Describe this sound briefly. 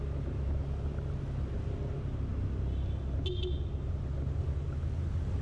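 Wind buffeting a moving camera's microphone as a steady low rumble, over passing car traffic on a city road.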